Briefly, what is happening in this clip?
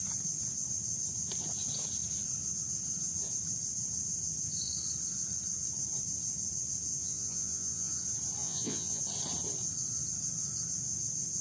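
Steady, high-pitched chorus of insects buzzing without a break in mangrove woodland.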